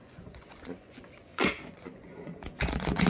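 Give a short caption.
A deck of Urban Crow Oracle cards being shuffled by hand.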